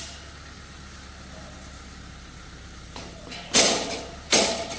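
A vehicle engine idling with a steady low hum. Near the end come two loud sharp bangs, a little under a second apart.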